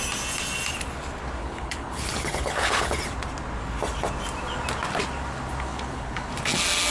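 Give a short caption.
Pen-style electric precision screwdriver backing out laptop bottom-cover screws: short whirring runs whose pitch rises as each screw frees, with sharp clicks in between.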